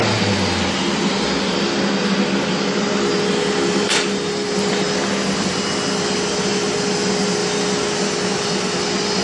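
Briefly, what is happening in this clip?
CNC router spindle running with a steady high whine while cutting foam.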